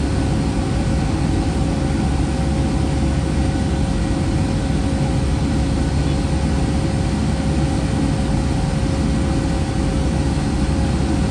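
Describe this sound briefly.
Steady cabin noise inside a Boeing 757-200 airliner climbing after takeoff: a loud, even drone of engines and rushing air with a constant mid-pitched hum running through it.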